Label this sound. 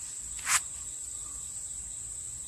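rooster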